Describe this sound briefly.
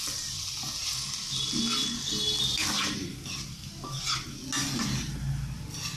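Diced potatoes and carrots sizzling in hot oil with beetroot in a pan, stirred with a spatula.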